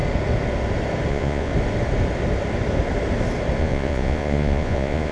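Outdoor condenser fan of a 2001 York 2.5-ton central air conditioner running steadily on its own with the compressor not running, a steady rush of air from the fan. The compressor has failed to restart, which the owner links to a brief power flicker.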